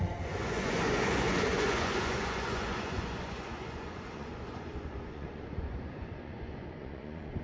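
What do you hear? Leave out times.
c2c electric multiple-unit passenger train passing close by on the rails: a rumble that builds as it approaches.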